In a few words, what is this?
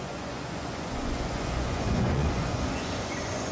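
rushing noise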